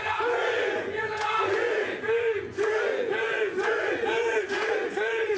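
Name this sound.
chanting crowd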